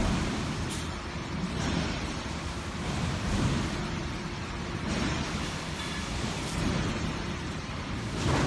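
Running hexagonal wire mesh (gabion) machinery in a factory hall: a steady mechanical noise that swells about every second and a half.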